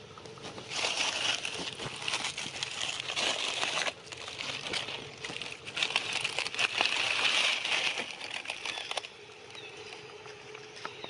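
Dry leaf litter rustling and crackling in two stretches of a few seconds each, with a quieter lull between them.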